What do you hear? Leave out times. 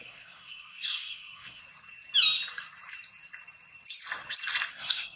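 About six short, high squawking animal calls, each sweeping down in pitch.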